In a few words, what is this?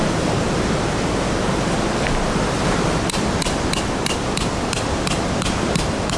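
peg hammer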